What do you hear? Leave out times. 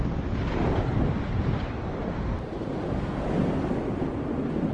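Whitewater rapids rushing loudly around a kayak, with water splashing over the bow and against the camera microphone.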